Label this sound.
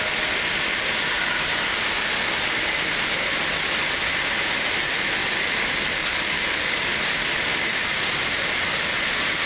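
rushing water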